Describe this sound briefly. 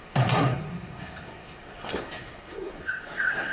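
Small angle grinder grinding on a wrought iron scroll clamped in a vice.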